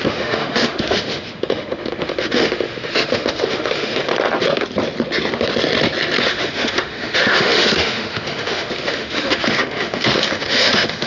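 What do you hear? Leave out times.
Scissors cutting through a cardboard parcel box and its packing tape: irregular snips, scrapes and cardboard rustling as the box is cut and its flaps pulled open.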